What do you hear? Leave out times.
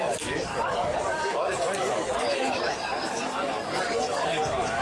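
Chatter of several spectators talking over one another close by, no single voice clear.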